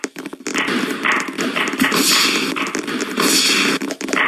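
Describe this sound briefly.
Volleyball being struck during a rally.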